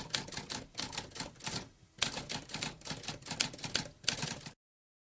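Typewriter keys clacking in a rapid run of keystrokes, with a brief pause about halfway, stopping suddenly about four and a half seconds in.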